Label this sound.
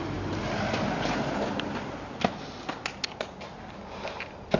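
vehicle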